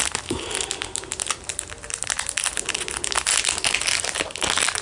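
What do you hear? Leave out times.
Crinkling and rustling of a small plastic jewellery packet being opened and handled by fingers.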